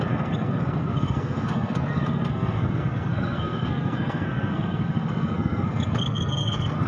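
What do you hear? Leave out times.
Dense road traffic crawling in a jam.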